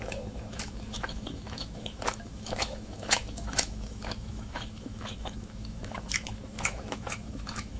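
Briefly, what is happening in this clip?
Close-miked eating by hand: crunching and chewing of fried fish and wet, squelchy mouthfuls of water rice (panta bhat).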